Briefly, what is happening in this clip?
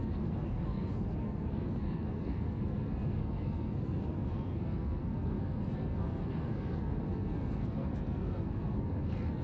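Steady cabin noise inside an Airbus A320neo in flight: an unbroken drone of airflow and CFM LEAP-1A engine noise, deepest in the low end, with a faint steady tone on top.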